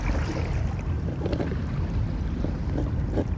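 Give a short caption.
Harbour ambience: a steady low rumble of wind on the microphone over faint water sound, with a few small knocks.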